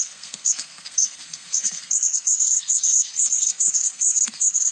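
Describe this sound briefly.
Nestling birds begging: a continuous, high-pitched, rapidly pulsing chirping that keeps up without a break.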